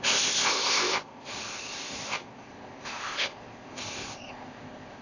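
Compressed-air duster blasting dust out of an empty battery bay: four short hissing bursts, the first about a second long and the later ones shorter.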